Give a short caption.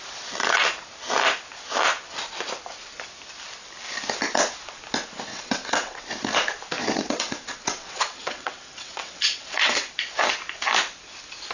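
Carving knife slicing shavings from a green maple spoon handle.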